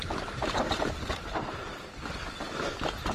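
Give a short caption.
Mountain bike rattling down a rough dirt forest trail: tyres rumbling over dirt and roots, with dense clicking and clattering from the chain and frame over the bumps, heard close to the bike.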